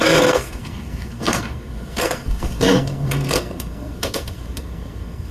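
About six short rustling scrapes of tight fabric in a few seconds, the loudest near the start: compression stockings being worked down off the legs and over the feet.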